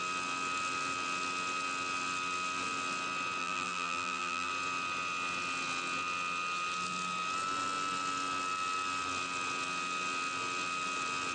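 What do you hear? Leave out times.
E-flite Apprentice S 15e RC plane's electric motor and propeller in flight, heard from aboard the plane.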